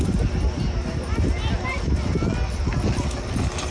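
Horse galloping on arena dirt at the start of a barrel-racing run, with a quick, irregular drumming of hoofbeats. Voices talk faintly in the background.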